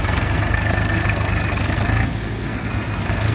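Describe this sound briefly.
Diesel engines of a JCB 3DX backhoe loader and a Swaraj 735 FE tractor running steadily while the backhoe loads soil into a steel tractor trolley.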